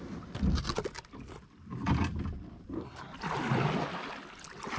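Kayak paddle strokes splashing and pulling through the creek water, about one stroke every second and a half, each with a low rush of water.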